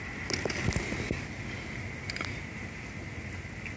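Steady rain falling on a wet street, with a few soft clicks and taps about a second in and again past two seconds.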